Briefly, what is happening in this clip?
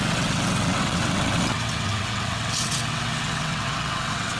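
Riding lawn mower's engine running steadily as the mower drives across the grass, with an even engine note throughout.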